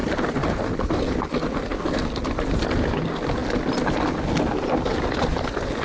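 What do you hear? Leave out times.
Mountain bike rolling over a rough, rocky trail: a constant crunch of tyres on stones and gravel, with the bike rattling and many small knocks.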